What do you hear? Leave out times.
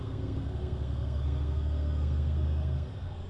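Diesel engine of a VDL Citea LLE 120 city bus pulling under load.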